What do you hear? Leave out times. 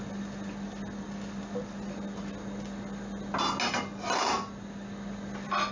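Metal clattering of an appam pan and its lid being handled on the stove: a few scattered knocks.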